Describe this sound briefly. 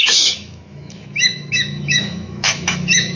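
White-rumped shama giving its harsh kretekan rattle calls, the calls used to lure other shamas.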